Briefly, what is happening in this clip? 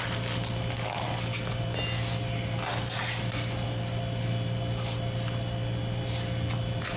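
A kitchen knife cutting and peeling saba bananas on a wooden cutting board: irregular soft clicks and scrapes of the blade against the board and the peel tearing away, over a steady low hum.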